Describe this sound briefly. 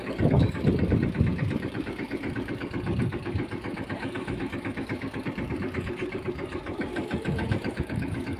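Mahindra Yuvraj 215 mini tractor's single-cylinder diesel engine running steadily with an even, rapid firing beat.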